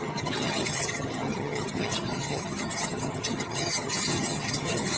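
Paper wrapper and thin plastic bag crinkling and rustling in the hands around a bread bun, in quick irregular crackles.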